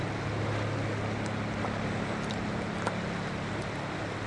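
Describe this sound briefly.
Steady rush of flowing river current.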